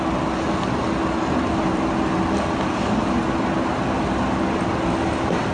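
Steady background hum and hiss, even in level throughout, with one faint click about five seconds in.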